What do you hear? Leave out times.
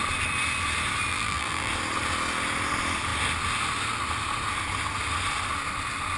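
Dirt bike engine running at low speed over a gravel trail, its pitch rising and falling a little with the throttle.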